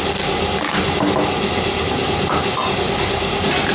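A few faint clicks of a metal spoon against a ceramic bowl of thick marinade paste, with stirring starting near the end.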